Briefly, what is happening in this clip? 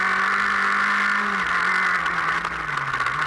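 Off-road race car's engine running hard, heard from inside the cockpit.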